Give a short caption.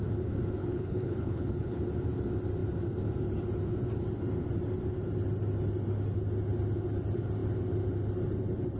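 Airliner in descent with its landing gear extended: a loud, steady drone of engines and rushing air, with an even low hum and no change in pitch.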